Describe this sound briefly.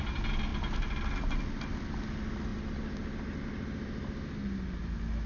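A pickup truck towing a travel trailer drives slowly past.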